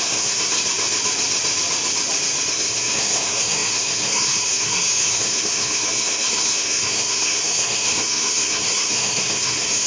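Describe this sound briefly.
Stand-mounted diamond core drill running steadily under load, its core bit grinding through a 22.5 cm thick precast concrete wall in a continuous hissing drone.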